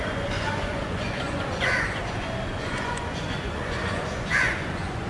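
Three short, harsh bird calls about two seconds apart, over a steady low background rumble.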